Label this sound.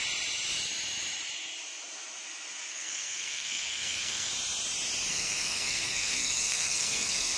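hiss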